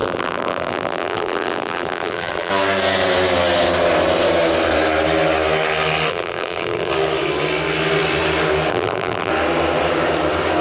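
Speedway racing engines on the track: several machines accelerating and backing off, their pitch rising and falling as they go round, loudest about three and a half seconds in.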